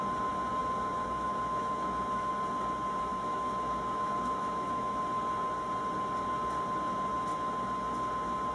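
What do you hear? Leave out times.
Television with no input connected, sounding a steady single tone over static hiss while its screen shows snow.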